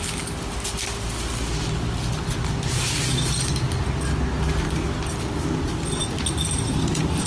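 Heavy canvas being unrolled and spread out on a concrete driveway: soft rustling and scraping, with scattered light clicks and clinks, a cluster of them near the end.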